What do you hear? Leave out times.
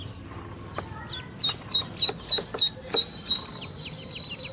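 A group of ducklings peeping constantly, many short high calls overlapping.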